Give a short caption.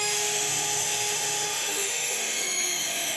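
NutriMill electric grain mill running with a steady high whine as it grinds red popcorn kernels into meal.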